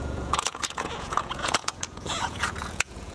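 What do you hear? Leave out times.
A car tyre rolling slowly over crunchy foods on asphalt and crushing them.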